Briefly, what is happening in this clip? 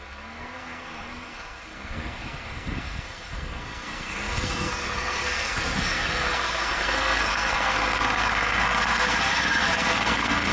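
1969 Sno Jet snowmobile's two-stroke engine running as the machine approaches, growing steadily louder, with the engine pitch rising and falling as it is revved.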